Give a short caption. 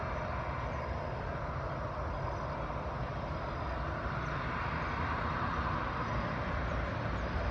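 Airbus A319's jet engines running at taxi power.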